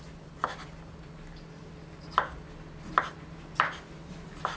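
Knife slicing black olives on a wooden cutting board: about six sharp knocks of the blade meeting the board, irregularly spaced.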